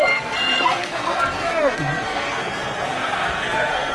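Arena crowd of fight fans shouting and chattering, many voices overlapping. A long held shout slides down in pitch and breaks off just after the start, and shorter shouts rise out of the murmur after it.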